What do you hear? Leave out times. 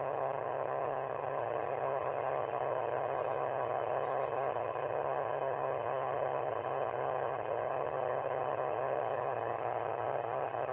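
Harrier CBX FM CB radio's receiver playing a weak signal-generator test signal through its speaker: a steady hiss with a faint steady tone in it. The receive section is badly out of alignment, so a signal of a few microvolts sounds this noisy.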